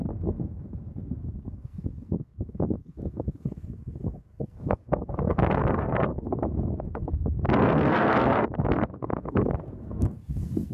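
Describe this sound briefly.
Strong wind buffeting the camera's microphone: a heavy low rumble that rises and falls in gusts.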